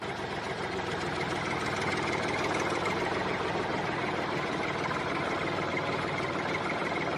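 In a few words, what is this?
engine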